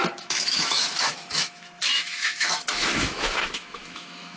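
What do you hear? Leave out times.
Pliers clinking and rattling against a lipless rattle bait as it is worked out of a walleye's mouth.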